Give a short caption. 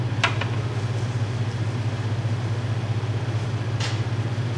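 Steady low hum of a running kitchen appliance.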